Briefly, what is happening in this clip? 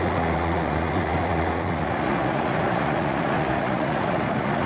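Steady jet airliner noise, a constant rumble and rush of engines and airflow.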